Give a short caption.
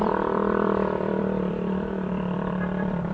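A motor running steadily.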